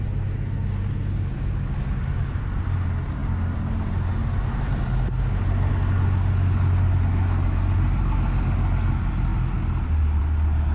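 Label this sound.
machinery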